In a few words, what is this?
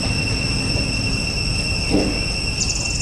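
engine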